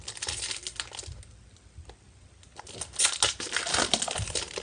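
Foil wrapper of a TeamCoach trading card pack crinkling and tearing as it is handled and ripped open, in two spells of rustling, the second louder.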